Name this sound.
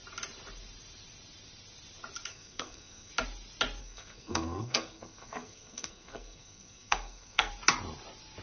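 torque wrench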